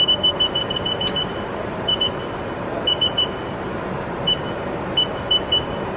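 Haas CNC control keypad beeping as keys are pressed to enter an MDI program: a quick run of about nine short, high, identical beeps near the start, then a few more in twos, threes and singles. A steady machine hum runs underneath.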